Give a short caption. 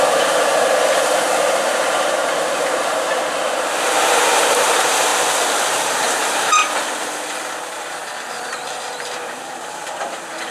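Case IH Steiger 370 HD tractor's turbocharged six-cylinder diesel working under load as it pulls a disk ripper through corn stalks: a steady whooshing drone. It fades.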